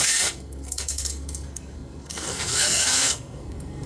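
Cordless drill-driver running in two short bursts, about a second each, backing out small screws on a soldering iron's heater element, with a few light clicks between the bursts.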